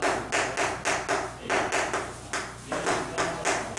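Chalk tapping and scraping on a chalkboard as words are written: a quick, irregular run of sharp clicks, several a second.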